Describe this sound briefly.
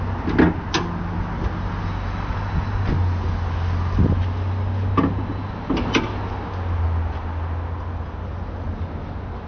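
Hood latch of a 2009 Nissan Sentra being released and the hood raised: a string of sharp clicks and clunks.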